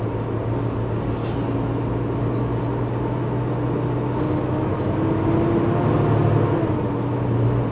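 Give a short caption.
Steady drone of a semi truck's diesel engine and road noise heard inside the cab.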